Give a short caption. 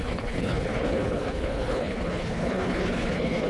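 Motorcycle engine running steadily while riding at road speed, its pitch drifting slightly up and down with the throttle, over a constant rush of wind on the microphone.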